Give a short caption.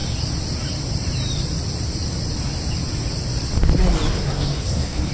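Steady high-pitched chorus of insects over rural background noise.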